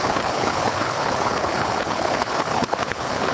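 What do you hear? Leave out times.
Steady, loud rush of wind and engine noise in the open cockpit of a PT-13 Stearman biplane in flight, with its radial engine running beneath the wind buffeting the microphone.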